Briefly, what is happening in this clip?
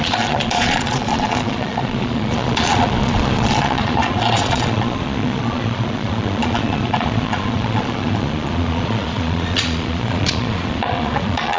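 Hand tools working on metal: scattered clinks, knocks and clicks as a bracket is bolted onto a car's rear cross member, over a steady hum.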